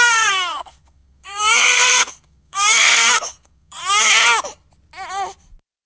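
A baby crying in a string of wavering cries about a second apart. The last cry is short, and then the crying stops abruptly.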